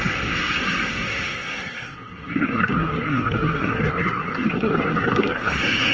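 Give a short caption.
Scuba diver breathing through a regulator underwater.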